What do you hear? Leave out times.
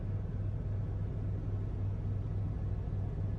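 Helicopter in steady cruising flight heard from inside the cabin: a loud, unchanging drone of engine and rotors with a strong low hum.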